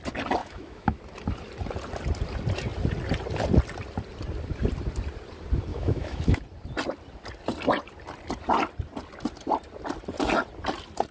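Rubber plunger worked up and down through soapy clothes in a plastic tub of water, sloshing and splashing in irregular strokes: laundry being agitated by hand.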